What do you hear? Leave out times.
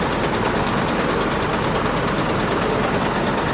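Daewoo BH115 bus's diesel engine idling steadily.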